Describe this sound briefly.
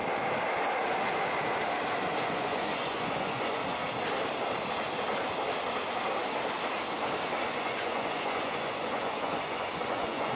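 Long freight train hauled by an EF66 electric locomotive passing close by, its wheels clattering steadily over the rail joints.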